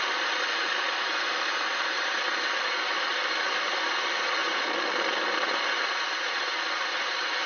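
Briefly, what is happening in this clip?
Forced-air propane forge burner running.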